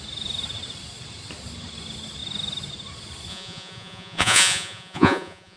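An air rifle fires once at a squirrel in a tree: a sharp crack about four seconds in, then a duller knock under a second later, and the shot is a hit. Insects trill softly, swelling and fading twice before the shot.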